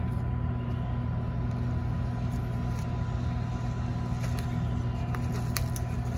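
Steady low background hum with a thin steady high tone, and a couple of faint clicks.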